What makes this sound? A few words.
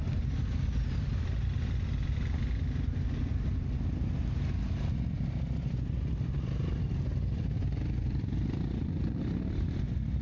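ATV engine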